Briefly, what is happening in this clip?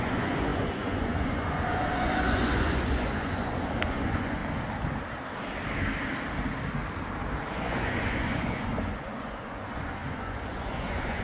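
Bombardier Flexity 2 tram running past on street track.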